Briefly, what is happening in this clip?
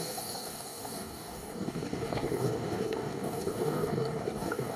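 Scuba breathing through a regulator underwater.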